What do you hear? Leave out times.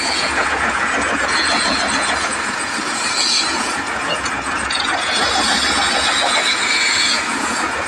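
Wood lathe running steadily while a hand-held chisel cuts grooves into a spinning wooden spindle.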